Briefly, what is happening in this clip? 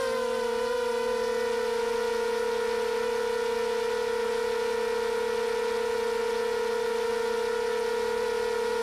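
QAV250 FPV racing quadcopter's brushless motors and propellers whining steadily in flight, heard from the onboard camera.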